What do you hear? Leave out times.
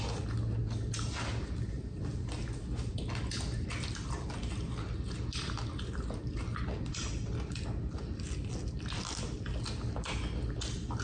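Close-miked chewing and biting of goat meat off the bone, a scatter of irregular small clicks and crunches.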